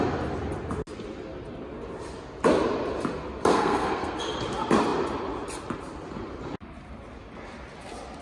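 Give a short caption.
Tennis rally.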